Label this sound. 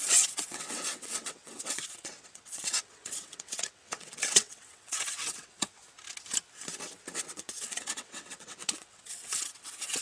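paper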